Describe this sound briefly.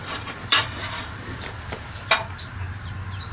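Blacksmith's hand hammer striking a copper rivet set in a mild steel bar on the anvil: single sharp, ringing blows at irregular intervals.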